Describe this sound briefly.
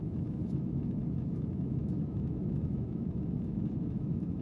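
Steady low rumble of an Airbus airliner's jet engines and rushing air, heard inside the passenger cabin during the climb after takeoff.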